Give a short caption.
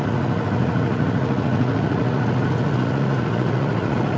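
Semi truck's diesel engine running steadily under a heavy load of about 76,000 pounds gross, climbing a grade, heard inside the cab.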